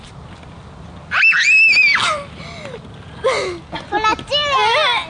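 Young girls shrieking in a very high pitch: one long scream about a second in and another near the end, with shorter squeals and giggling-like cries between.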